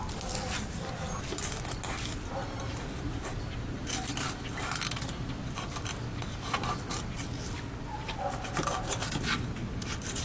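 Fillet knife scraping and clicking over a gag grouper's rib bones as the fillet is cut free, a run of small irregular clicks and scratches.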